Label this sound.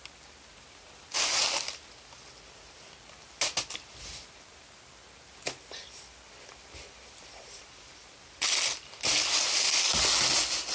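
tissue paper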